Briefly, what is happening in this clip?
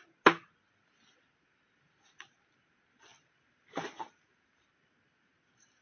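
Dry bamboo litter crackling and snapping: footsteps crunching through fallen bamboo leaves and bamboo sticks cracking and knocking as they are handled.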